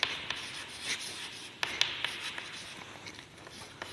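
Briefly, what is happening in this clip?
Chalk writing on a chalkboard: faint scratching with several light taps as a word is chalked out.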